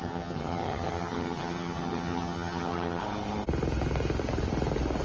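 Indian Coast Guard helicopter hovering with an underslung load: a steady engine whine over rotor noise. About two-thirds of the way in, the sound jumps louder, to rapid, even rotor beats, as a helicopter flies close overhead.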